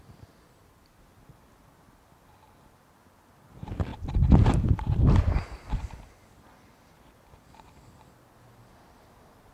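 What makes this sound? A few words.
jump landing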